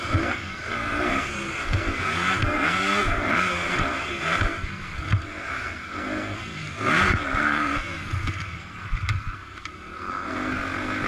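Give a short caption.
Motocross bike's engine, heard from on board during a race, revving up and falling back over and over as the rider accelerates, shifts and rolls off through the track, with scattered sharp thumps from the bike.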